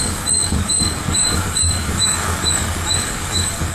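A short, high chirp repeating evenly about twice a second, each chirp at the same pitch.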